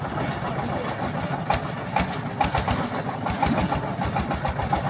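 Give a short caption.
Mini tractor's engine running with a rapid, even knocking beat, its loudness dipping and rising as the tractor works over the sand piles towing a trailer.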